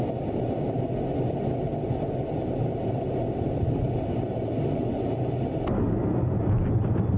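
Fighter jet in flight heard from inside the cockpit: a steady, muffled rumble of engine and airflow. About five and a half seconds in it switches abruptly to a brighter, hissier rush.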